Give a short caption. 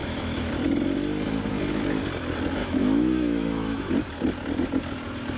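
Two-stroke engine of a 2022 KTM 300 XC-W enduro motorcycle being ridden, the revs rising and falling with the throttle.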